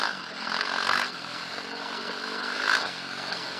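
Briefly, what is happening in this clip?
Quad bike engine running under a rider on a rough dirt trail, its pitch rising and falling as the throttle is worked, with two sharp knocks along the way.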